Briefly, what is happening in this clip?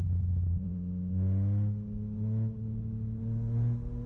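Yamaha Tracer 900 GT's 847 cc three-cylinder engine through an Akrapovic exhaust, running steadily at part throttle.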